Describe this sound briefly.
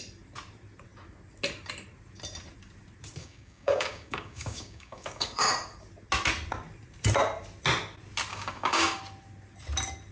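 Hard dog treat sticks set and dropped into glass jars, making scattered taps and clinks on the glass.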